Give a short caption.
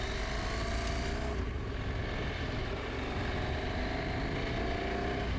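Husqvarna Norden 901 parallel-twin motorcycle engine accelerating away from the rider's seat.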